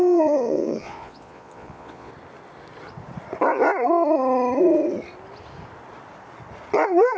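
Husky howling in three long calls that bend up and down in pitch: one at the start, another about three and a half seconds in, and a shorter one near the end.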